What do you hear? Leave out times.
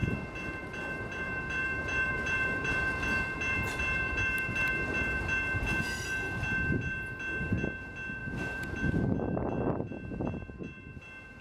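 Freight train of autorack cars rolling past: a steady rumble of wheels on the rails.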